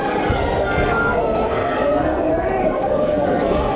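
Spectator crowd chatter: many voices talking and calling out at once, with no single voice standing out.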